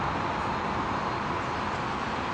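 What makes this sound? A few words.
jet engine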